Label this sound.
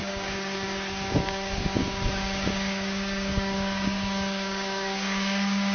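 motor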